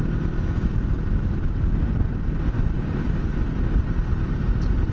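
Kawasaki Z300's parallel-twin engine running steadily while riding at road speed, mixed with loud wind rumble on the action camera's microphone.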